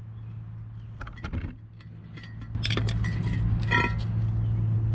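Flathead screwdriver clicking and scraping against an old brake rotor as it pushes the rubber grommet out, with a few light clicks early on, then sharper metallic clinks from about three seconds in, the loudest about four seconds in.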